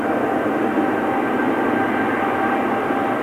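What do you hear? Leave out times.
Jet airliner engines running loud.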